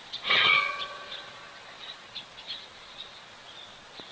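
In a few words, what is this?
metal clink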